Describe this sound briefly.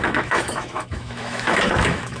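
Knocking, rattling and scraping of gear being handled and moved about, in three bursts, over a steady low hum.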